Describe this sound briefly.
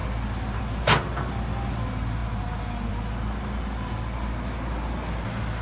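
Caterpillar 312B hydraulic excavator's diesel engine running steadily under load as it digs soil and loads a dump truck, its sound swelling and easing with the work.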